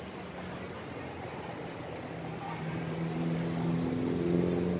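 A motor vehicle's engine running with a steady hum that grows louder over the last two seconds or so.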